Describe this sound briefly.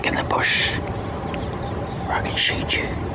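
A man whispering a few short, hushed phrases, with pauses between them.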